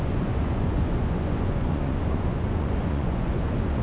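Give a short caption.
Trümmelbach Falls, a glacial meltwater waterfall pouring through a gorge inside the mountain.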